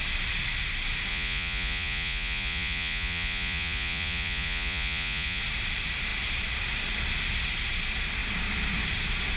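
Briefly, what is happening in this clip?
Sportbike cruising steadily at road speed: a loud, even wind rush over the rider-mounted microphone, with a faint engine note underneath that slowly rises in pitch a couple of times.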